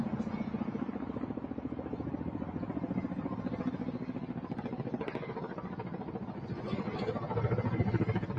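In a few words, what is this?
traffic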